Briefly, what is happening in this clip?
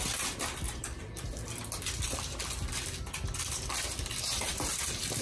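A small dog playing with plush toys on a rug: irregular scuffling and mouthing sounds in bursts.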